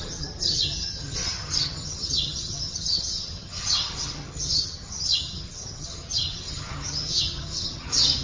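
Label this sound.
cat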